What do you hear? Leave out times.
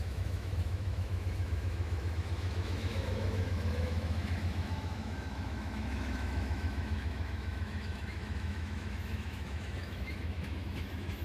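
CN mixed freight train rolling past.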